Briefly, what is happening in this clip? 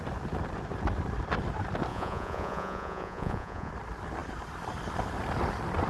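Wind buffeting the microphone through a car's open side window, with the rumble of the car and its tyres on the road as it drives along.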